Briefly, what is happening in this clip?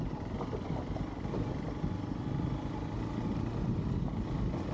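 Hero Xpulse 200's single-cylinder four-stroke engine running while ridden off-road, its pitch stepping up and down with the throttle.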